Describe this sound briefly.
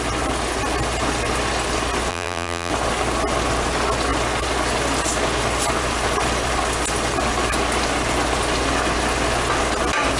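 Ground beef and bell peppers sizzling steadily in a hot skillet, with irregular sharp clicks and pops throughout.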